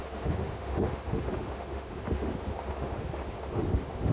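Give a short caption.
Strong wind buffeting the microphone.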